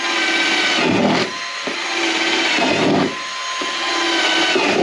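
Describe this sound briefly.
Electric drill boring drainage holes through a plastic container: a few short knocks.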